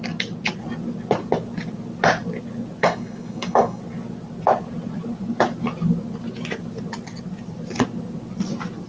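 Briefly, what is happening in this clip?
Trading cards and their plastic sleeves and rigid holders being handled on a wooden table: a dozen or so sharp, irregular clicks and taps.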